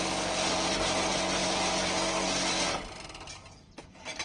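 Vibrating table of a small paving-block machine running: its electric vibrator motor shakes the steel frame and mould with a loud, steady rattling hum, compacting the concrete mix. The noise cuts off suddenly about three seconds in, followed by a few metal knocks and clanks.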